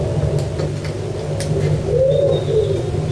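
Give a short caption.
A bird cooing repeatedly.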